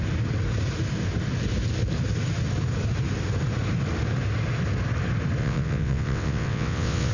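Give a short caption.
Steady, loud low rumble of riding through traffic on a two-wheeler: wind buffeting the microphone over road and engine noise, with a hiss above it.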